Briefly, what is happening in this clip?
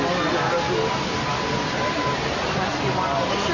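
Voices of people talking in a queue, with no clear words, over a faint steady tone.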